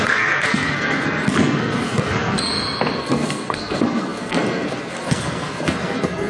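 Basketball bouncing on the court during play: irregular sharp bounces, with voices and a few short high squeaks.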